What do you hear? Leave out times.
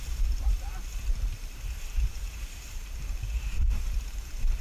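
Low rumble and knocking on a handlebar-mounted camera as a bicycle is pushed uphill through tall grass.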